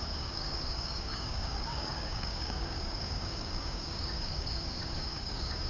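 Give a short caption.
Night insects, crickets, trilling faintly in one steady, unbroken high note.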